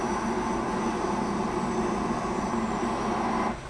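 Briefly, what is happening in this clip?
Film soundtrack from a television.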